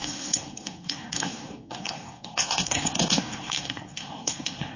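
Plastic and metal lipstick tubes and caps clicking and tapping against each other as they are handled. A few separate clicks come first, then a quick run of clicks about halfway through, and a few more near the end.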